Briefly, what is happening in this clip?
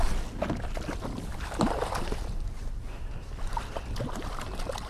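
Hooked speckled trout thrashing at the water's surface beside a kayak: irregular splashing and sloshing.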